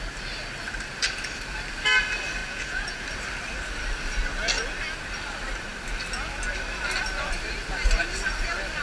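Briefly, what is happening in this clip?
City street traffic at an intersection.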